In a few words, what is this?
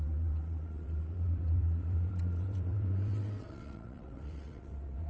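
rumble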